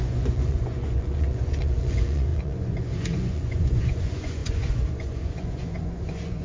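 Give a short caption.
Ford Maverick Tremor pickup heard from inside the cab, crawling over a rutted dirt trail: a steady low engine and road rumble.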